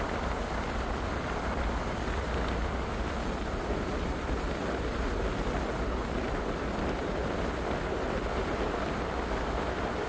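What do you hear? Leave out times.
Regal motorboat running at speed: a steady, loud mix of engine, rushing water from the wake and heavy wind buffeting the microphone.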